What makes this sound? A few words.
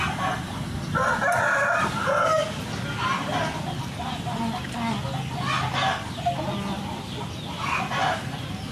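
chicken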